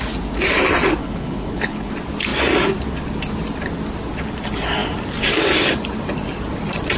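A person slurping noodles from a small bowl, about five noisy slurps a second or two apart, with small chewing clicks between them.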